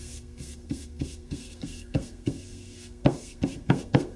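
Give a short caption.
Paintbrush scrubbing thick chalk paint onto a rough, textured board.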